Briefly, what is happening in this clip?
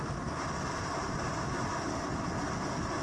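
Motorcycle engine running in a steady, unbroken drone, mixed with a rushing noise.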